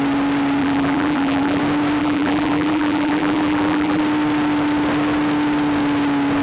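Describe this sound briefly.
Radio-controlled Me 163 model plane's motor, heard from an onboard camera, running as a steady whine over loud rushing air.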